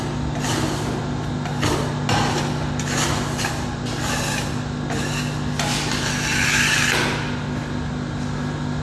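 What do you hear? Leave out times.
Metal spatula scraping and tapping across the frosted steel cold plate of a rolled ice cream machine, in short strokes over a steady low hum.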